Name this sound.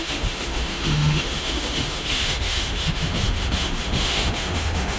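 detailing brush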